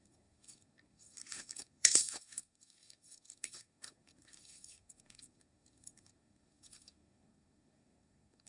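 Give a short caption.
Glossy glitter slime being stretched, pressed and squeezed out of thin plastic cup-shaped molds by hand, giving bursts of sticky clicks and crackles with quiet pauses between them.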